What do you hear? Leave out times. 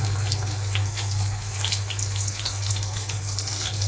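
Sliced onions sizzling in hot oil in a kadai: a steady crackling hiss with many small pops, over a steady low hum.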